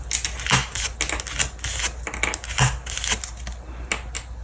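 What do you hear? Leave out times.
Nail-stamping tools worked over a metal stamping plate: a run of short scraping swipes and small clicks.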